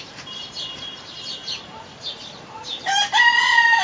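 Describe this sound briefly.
Small birds chirping over and over, with a few softer fowl calls.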